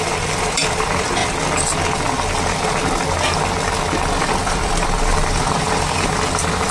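Grated carrots for gajar ka halwa bubbling steadily in their own liquid in a steel pan over a high gas flame, the water boiling off. A single short click about half a second in.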